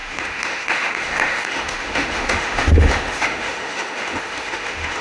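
Audience applauding: a few loud, sharp claps close by over the first second and a half, then steady clapping from the whole crowd. A dull thump sounds about three seconds in.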